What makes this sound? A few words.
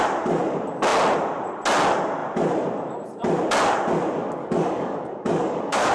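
gunshot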